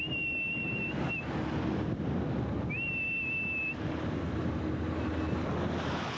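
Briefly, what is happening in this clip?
Wind buffeting the microphone and choppy sea splashing against a small boat.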